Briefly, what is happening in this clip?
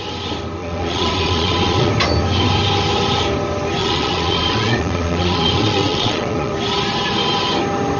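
Wide-format eco-solvent printer with an Epson i3200 print head running while printing tarpaulin.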